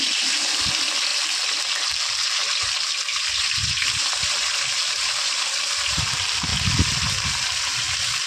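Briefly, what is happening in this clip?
Raw chicken pieces frying in hot oil in a kadai, a steady loud sizzle, with soft low thuds now and then as more pieces go into the pan.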